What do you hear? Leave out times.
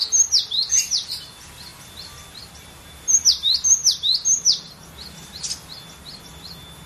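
Cinereous tit (glatik batu) singing.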